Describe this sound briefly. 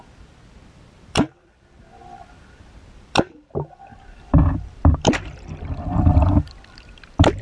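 CO2 paintball gun fired through a submerged barrel as a seismic source, heard underwater.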